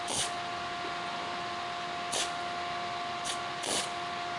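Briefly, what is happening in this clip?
Canned-air gas duster giving about five short hissing spurts.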